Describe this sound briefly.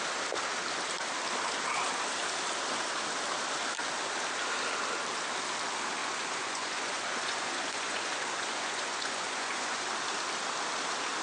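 Steady rush of a fast-flowing stream's current, with a few sharp clicks now and then.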